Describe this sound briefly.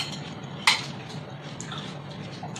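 Metal chopsticks clinking against a glass salad bowl as food is picked up: a few sharp separate clinks.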